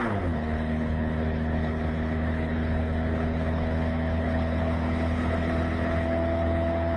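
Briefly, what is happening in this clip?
Citroën 2CV race car's air-cooled flat-twin engine running hard, heard from inside the stripped cabin.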